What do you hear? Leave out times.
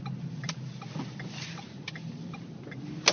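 Inside a 2012 Ford Fusion Sport's cabin, the 3.5-litre V6 and road noise hum steadily while the turn-signal indicator ticks at an even pace.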